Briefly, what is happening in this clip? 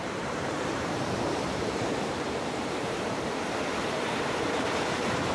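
Small Gulf of Mexico waves breaking and washing up a sandy beach: a steady surf wash.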